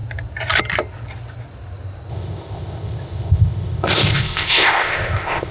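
A single suppressed shot from a 6.5 Creedmoor rifle with a SilencerCo Harvester Evo suppressor about three and a half seconds in, a sharp crack followed by an echo trailing off over about a second and a half; it meters 134.5 dB(A) at the shooter's ear. Metallic clicks from the rifle's bolt being handled come near the start and near the end.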